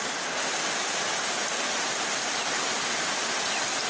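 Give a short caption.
Heavy rain pouring steadily onto leaves and muddy ground: a dense, unbroken hiss.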